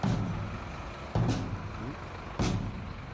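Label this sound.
bass drum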